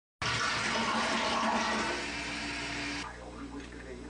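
A loud, even rushing noise like running or flushing water starts abruptly and cuts off about three seconds in, leaving a low steady hum.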